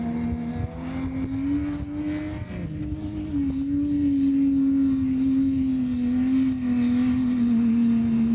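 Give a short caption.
An off-road 4x4's engine running hard at high revs.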